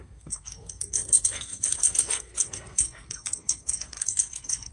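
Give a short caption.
A pet's small collar bell jingling in short, irregular shakes as the animal moves.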